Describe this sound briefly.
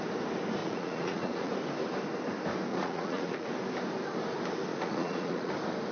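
Bombardier R142 subway car running on the rails: a steady rumble of wheels on track with clickety-clack over the rail joints and a few brief, faint wheel squeals.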